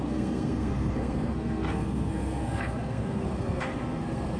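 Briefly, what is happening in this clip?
Wolf WE75L 8-ton wheeled excavator's diesel engine running steadily while its hydraulics slew the upper structure and work the boom and bucket.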